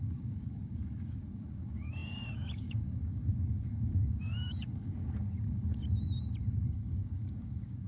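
Ospreys on the nest calling: three short, high calls a second or two apart, the first two rising in pitch, over a steady low rumble.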